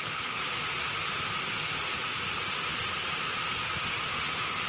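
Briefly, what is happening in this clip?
Small natural waterfall: falling water splashing with a steady, unbroken rush.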